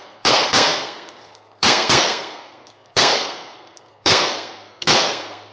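Kahr CW45 .45 ACP pistol firing seven shots: two quick pairs, then three single shots about a second apart, each sharp report followed by a fading echo.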